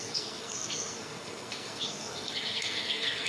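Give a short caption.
Birds singing and calling in several short spliced stretches.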